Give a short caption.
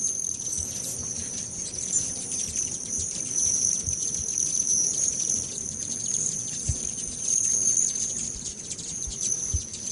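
Steady high-pitched chorus of insects at dusk, a continuous shrill drone with a slight waver.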